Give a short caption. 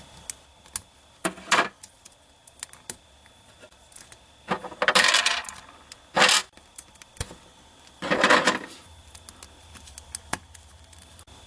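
Hard plastic action-figure armor parts being handled and clicked onto a Robot Damashii Gundam Exia figure: scattered sharp clicks and taps.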